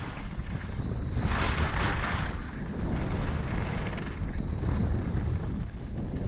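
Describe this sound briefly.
Skis turning down a snow slope.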